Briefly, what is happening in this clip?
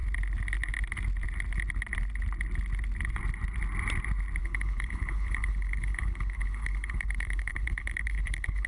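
Mountain bike ridden along a dirt singletrack, heard through a bike-mounted action camera: heavy wind rumble on the microphone with a constant high buzz and continual clicks and rattles as the bike and camera mount jolt over the bumps.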